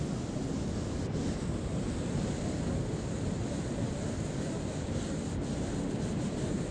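Steady low rumble of wind buffeting the microphone, with ocean surf underneath.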